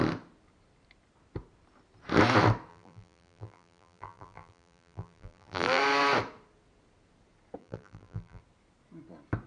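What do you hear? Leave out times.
Cordless drill-driver driving screws into wood in about ten short trigger pulls, the motor's pitch rising and falling within each run.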